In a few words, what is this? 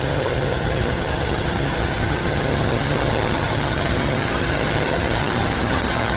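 yard truck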